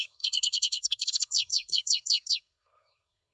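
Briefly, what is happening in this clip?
Wild-caught European goldfinch singing.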